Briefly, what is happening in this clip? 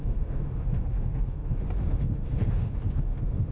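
Car driving along a snow-covered forest track, heard from inside the cabin.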